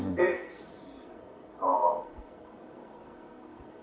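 A man's voice over a Skype call in short utterances with pauses: a sound falling in pitch at the very start, one more short syllable about two seconds in, then a pause.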